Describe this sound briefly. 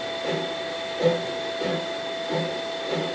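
Model railroad locomotive running.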